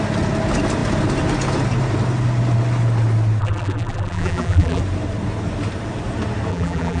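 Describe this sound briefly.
1967 Ford Fairlane GT's V8 engine and exhaust under way.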